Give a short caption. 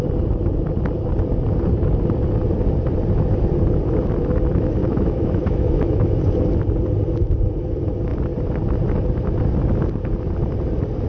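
Steady wind rush and road rumble on a road bike's mounted camera while riding in a fast group, with scattered faint ticks.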